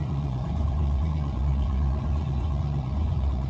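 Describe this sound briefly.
Inboard engine of a classic mahogany runabout running steadily at idle.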